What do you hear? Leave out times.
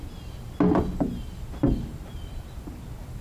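About nine sharp knocks at uneven intervals, each with a short ring.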